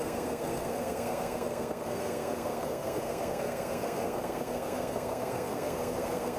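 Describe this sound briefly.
Onboard sound of a Multiplex TwinStar II model plane in flight: its twin electric motors and propellers hum steadily under a heavy rush of wind over the camera.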